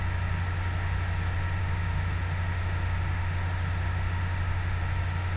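Room tone: a steady low hum with faint hiss and a few thin, steady higher tones, unchanging throughout.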